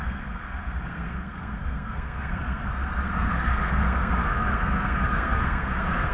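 Airflow buffeting the microphone of a camera mounted on a paraglider in flight: a steady low rumble with a hiss, growing a little louder partway through.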